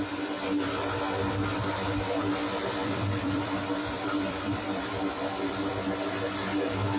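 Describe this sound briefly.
Lockheed C-130J Hercules turboprop engines running on the ground with the propellers turning.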